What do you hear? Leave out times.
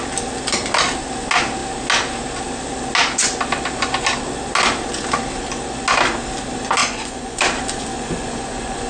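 Metal kitchen tongs clicking and tapping against a sheet pan and oven rack while chicken wings are turned over under the broiler.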